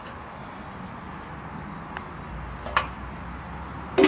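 A single sharp clack about three seconds in as the lid of a George Foreman electric grill is set down onto the grill base, over steady background hiss.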